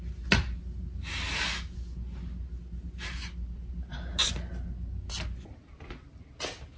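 Soft rustling and scuffing of a person pulling on slippers and getting up from a bed on a tiled floor, with one sharp knock about half a second in and a few short swishes after it, over a low room hum that stops near the end.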